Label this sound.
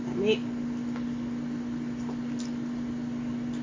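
utensil on bowl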